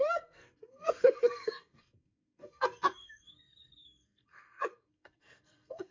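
A person laughing hard in repeated bursts of short, pitched, gasping breaths, with a faint thin high squeal about two and a half seconds in.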